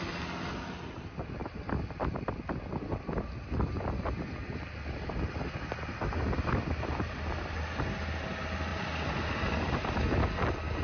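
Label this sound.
tractor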